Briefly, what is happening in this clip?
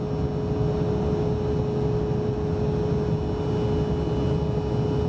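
Cabin noise inside an Embraer E175 airliner climbing out after takeoff: the steady drone of its GE CF34 turbofan engines, a constant hum over a deep rumble, unchanging throughout.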